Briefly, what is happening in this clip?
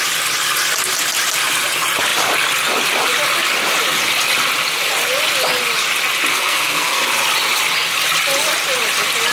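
Steady trickle of running water, like a small stream or inflow feeding an otter pool.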